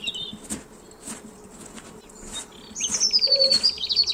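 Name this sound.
birds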